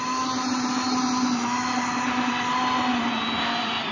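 Small electric garden tiller running steadily, its motor humming as the tines dig through turf and soil.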